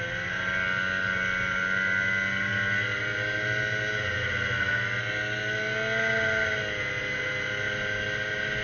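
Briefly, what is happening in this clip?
Snowmobile engine running steadily while riding.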